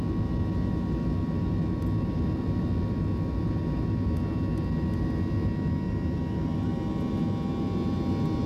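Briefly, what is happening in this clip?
Boeing 737-800's CFM56-7B turbofan at take-off thrust during the take-off roll, heard from inside the cabin beside the engine: a loud, steady rumble with steady whining fan tones.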